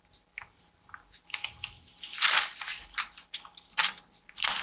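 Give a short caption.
Irregular short scuffs, taps and rustles as a kitten pounces on, bats at and grabs a feather cat-teaser toy on the floor.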